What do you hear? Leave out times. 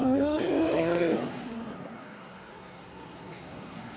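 A rally car's engine revving hard as it slides around a snow-covered ice track, its pitch rising and falling with throttle and gear changes.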